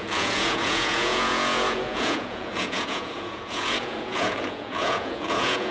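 Grave Digger monster truck's engine revving hard, climbing in pitch over the first two seconds, then a string of short throttle surges as the truck jumps the crushed cars.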